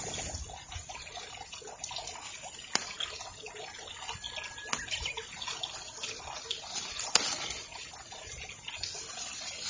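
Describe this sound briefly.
Garden ambience: a steady high-pitched insect drone with light rustling and snapping of leaves and stems as tomatoes and basil are picked by hand.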